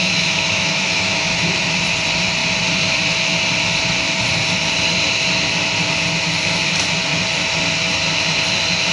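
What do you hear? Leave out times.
Kingroon FDM 3D printer running mid-print.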